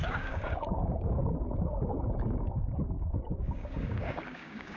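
Wind rumbling on the microphone out on open water, easing off about four seconds in.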